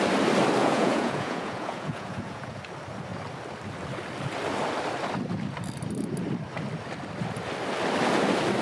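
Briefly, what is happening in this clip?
Sea waves washing against a rocky shore.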